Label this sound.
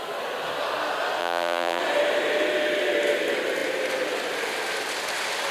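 audience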